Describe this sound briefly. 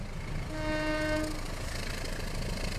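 A CC 201 diesel-electric locomotive and its train approaching and passing close.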